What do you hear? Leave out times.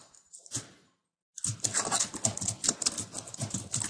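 Computer keyboard typing.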